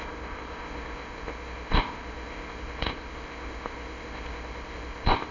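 Pistol being dry-fired in snapping-in practice: a few sharp metallic clicks of the action and the falling hammer, the loudest about one and a half seconds in and again about five seconds in, over a low steady hum.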